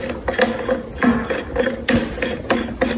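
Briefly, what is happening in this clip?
Two-jaw gear puller being fitted by hand onto a keyed gear on a lathe spindle, its jaws and forcing screw making a string of faint, irregular clicks and ticks.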